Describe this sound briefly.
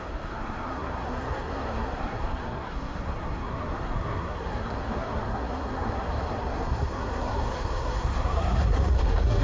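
Boeing 737 jet engines at takeoff power during the takeoff roll.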